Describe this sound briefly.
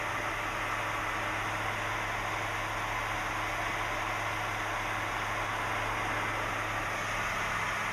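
Light piston aircraft's engine and propeller droning steadily in cruise, heard inside the cockpit.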